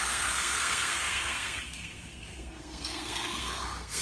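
A long draw on a box-mod e-cigarette fired at about 90 watts: a steady rushing hiss of air and vapour through the atomizer that fades about two seconds in, followed by softer breathy hiss.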